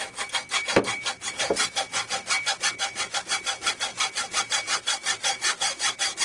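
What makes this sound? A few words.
hacksaw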